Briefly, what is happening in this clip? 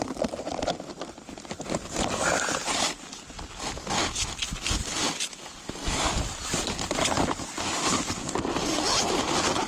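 Close rustling of winter clothing and handling noise, with irregular knocks and crackles, as hands work with a fish and a bag right against the body-worn camera.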